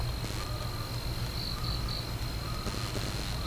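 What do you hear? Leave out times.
Room background.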